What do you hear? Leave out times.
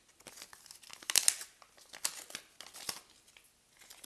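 Paper seed packet being handled and torn: a string of short, sharp crinkles and rips.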